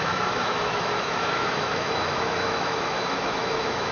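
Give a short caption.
KOMO VR508 Mach II CNC router running.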